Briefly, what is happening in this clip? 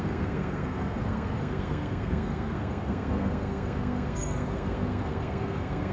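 Steady low background rumble.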